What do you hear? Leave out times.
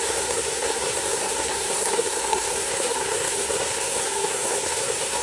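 Water spraying steadily from a hose onto wet mulch against a house foundation in a water test for seepage, an unbroken rushing hiss.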